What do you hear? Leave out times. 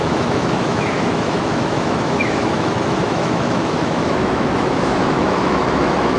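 Steady city ambience: a constant, even roar of distant traffic.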